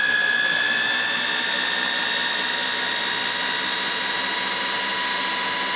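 Countertop blender with a stacked chopping blade running continuously, mincing peeled garlic cloves: a loud, steady motor whine.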